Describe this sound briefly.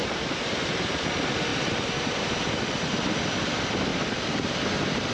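Honda CB400X motorcycle on the move, its engine running at a steady pace under heavy wind rush on the microphone.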